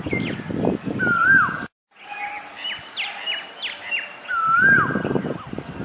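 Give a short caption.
Asian koel calling: a whistled note that rises, holds and curls down, repeated.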